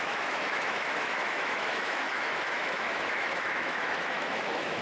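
Audience applauding steadily in a large hall, sustained clapping from a big crowd welcoming someone to the stage.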